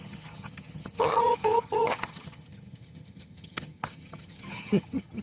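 Three short, loud calls in quick succession from the farmyard poultry about one and a half seconds in, over a steady low hum, with a few softer, lower sounds near the end.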